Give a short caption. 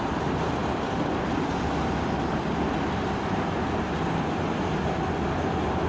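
SNCF BB 9600 electric locomotive and its coaches running into the station, the rumble on the rails slowly growing louder.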